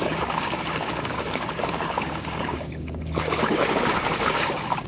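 Muddy water splashing and sloshing as a hand scrubs a plastic toy truck in it. It gets louder for a stretch about three seconds in.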